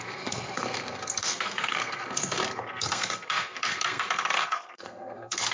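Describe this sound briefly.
Marbles rolling and clattering down a wooden marble run: rumbling along grooved wooden tracks and clicking against wooden pegs and track joints.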